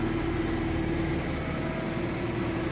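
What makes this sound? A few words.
tractor engine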